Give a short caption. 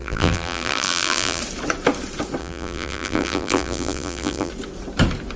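Scattered clicks and knocks of hard plastic as the bagless Hoover WindTunnel's dust cup is handled and emptied into a plastic trash can, the vacuum switched off. The knocks are irregular, with a few louder ones.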